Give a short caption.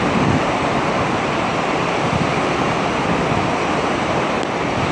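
Wind gusting against the camera microphone over a steady outdoor rushing noise.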